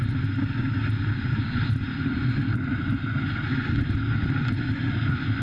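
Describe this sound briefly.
Steady rumble and hiss of a dog sled's runners sliding over snow, heard through a camera mounted on the moving sled.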